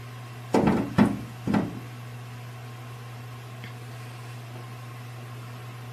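Three loud knocks about half a second apart, over a steady low hum.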